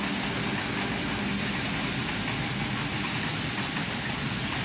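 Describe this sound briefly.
ST44 diesel locomotive with its two-stroke V12 engine passing at the head of a freight train.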